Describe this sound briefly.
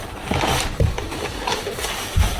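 Handling noise from a child struggling to open trading-card packaging: irregular rustles and small soft knocks, about half a dozen over the stretch, with a low rumble of things being moved on a surface.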